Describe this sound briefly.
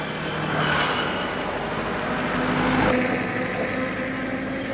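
Petrol pouring from a plastic bottle into a plastic measuring cup.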